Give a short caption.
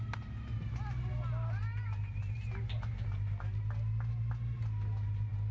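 Classic Porsche 911 air-cooled flat-six engine idling steadily during a pit-lane driver change.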